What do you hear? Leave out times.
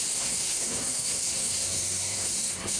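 Aerosol spray can hissing steadily as it sprays penetrant cleaner over a weld, washing off the red dye of a dye-penetrant test.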